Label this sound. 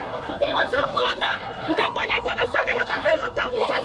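voices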